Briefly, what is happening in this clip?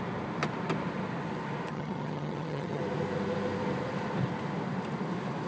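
Stock 2003 Toyota Camry's engine and road noise heard inside the cabin, a steady hum while driving with no clear rev.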